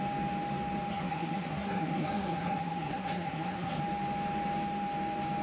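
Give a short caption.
Steady cabin air and equipment noise inside a parked Boeing 737, with one constant high whine. A few light knocks and rustles come as bags are handled.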